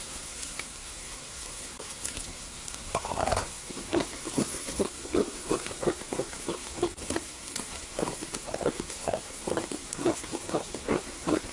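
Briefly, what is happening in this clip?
Chalk being bitten and chewed close to the microphone.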